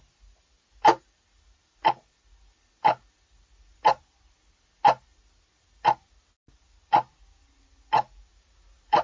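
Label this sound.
clock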